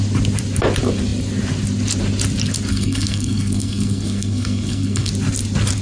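Pastry brush dabbing oil onto hollowed-out potato halves in a glass dish: faint soft wet taps and clicks, with one sharper tap about half a second in, over a steady low hum.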